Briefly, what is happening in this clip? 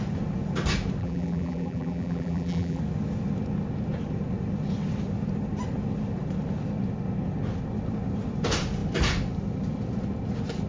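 JR Hokkaido KiHa 40 diesel railcar standing with its engine idling: a steady low hum. A few scattered sharp clicks and knocks are heard over it.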